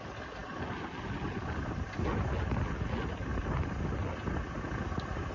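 Diesel engines of a Komatsu excavator at work and a dump truck beside it, a steady rumble that gets louder about one and a half seconds in, with wind buffeting the microphone.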